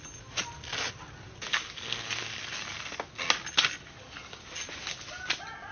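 Irregular sharp strikes of a long-handled hoe blade chopping into the base of a bamboo shoot and the soil and dry leaves around it, about eight hits. A chicken calls near the end.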